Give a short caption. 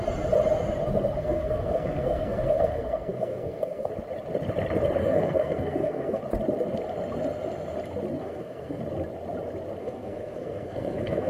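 Scuba diver's regulator breathing recorded underwater.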